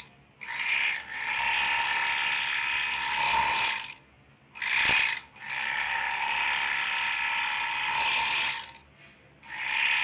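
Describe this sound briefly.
Electric twin-needle, two-thread bag closer sewing machine chain-stitching across the tops of woven sacks.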